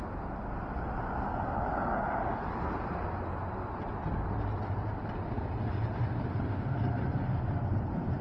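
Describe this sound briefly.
City street traffic: cars and trams passing on a wide road, with a low rumble throughout.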